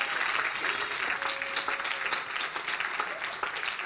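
Congregation applauding: many hands clapping steadily, with no single voice standing out.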